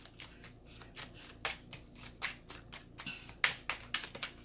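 A deck of Lenormand cards being shuffled by hand: irregular soft clicks and snaps of the cards against each other, the sharpest about three and a half seconds in.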